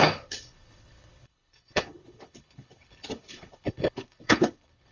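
Long needle-nose pliers clicking and tapping against plastic blade fuses and the fuse block as fuses are gripped and pulled. The sharp clicks are scattered, with a louder pair about four and a half seconds in.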